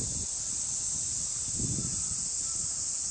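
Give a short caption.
A steady, high-pitched insect chorus from the wooded banks of a summer reservoir, running without a break.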